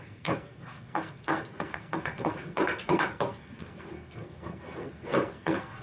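Spatulas stirring thick glue-and-detergent slime in glass bowls, with irregular clicks and knocks of the spatulas against the glass as the setting mixture is worked.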